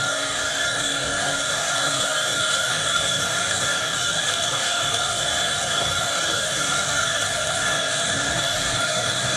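A steady mechanical drone: an even hiss with several constant tones, unchanging in level and pitch.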